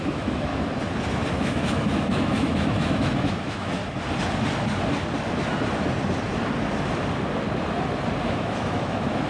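Freight train of autorack cars rolling past: a steady rush of steel wheels on rail, with a run of quick wheel clicks over the rail joints in the first half.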